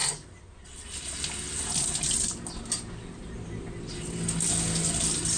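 Kitchen tap water running and splashing into a sink as a peeled turnip is rinsed under it, the splashing rising and falling unevenly as it is moved in the stream. A sharp knock comes right at the start.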